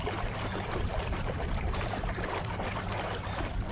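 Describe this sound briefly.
Storm-strength cold wind rumbling loudly on the microphone, with water sloshing and splashing around a person bathing in an ice hole.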